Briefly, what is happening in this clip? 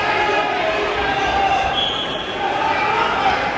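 Many voices talking and shouting at once in a large gym hall.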